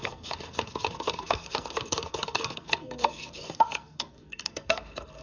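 A spoon stirring and scraping in a container, with a rapid, uneven run of small clinks and scrapes.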